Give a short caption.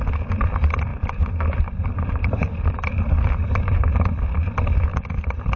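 Mountain bike rattling and clattering over a rocky trail, heard through a handlebar-mounted action camera, with low wind buffeting on the microphone and many small knocks throughout.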